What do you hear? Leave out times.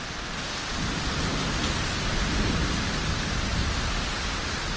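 Steady rain with thunder rumbling low in the background, swelling a few times.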